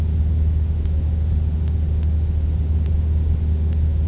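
Cessna 172's piston engine and propeller heard from inside the cabin in cruise flight: a steady low drone, with a faint tick about every three-quarters of a second.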